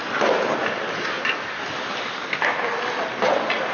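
Ice hockey rink sound during play: an even hiss of skates on the ice, with a few short shouts and sharp clicks of sticks.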